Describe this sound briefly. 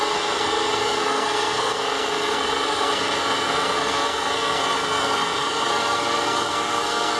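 Rebuilt brushed DC electric trolling motor running steadily after spin-up, a steady hum with several tones. Any rubbing in it the owner puts down to a small flake of metal stuck to one of the magnets brushing the rotor.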